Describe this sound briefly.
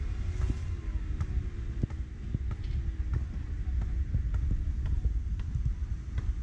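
Steady low rumble of road traffic.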